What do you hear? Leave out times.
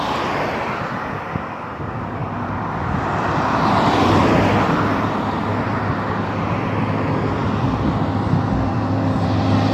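Road traffic: cars swishing past one after another on a highway.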